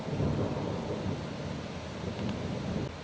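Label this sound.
thunder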